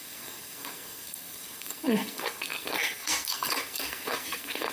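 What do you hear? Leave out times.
Close-up chewing of boiled pig ear, its cartilage crunching between the teeth.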